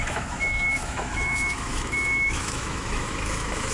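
Sugarcane truck's reversing alarm beeping four times at a steady pitch, evenly spaced about two-thirds of a second apart, then stopping about halfway through, over the low rumble of its engine.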